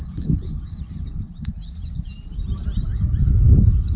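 Wind buffeting the microphone as an uneven low rumble that grows stronger after about three seconds, with birds chirping in the background and a quick run of chirps near the end.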